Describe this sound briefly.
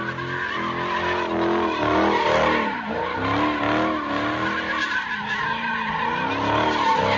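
Dodge Charger doing donuts: the engine revs up and down over and over while the rear tires squeal, spinning against the pavement.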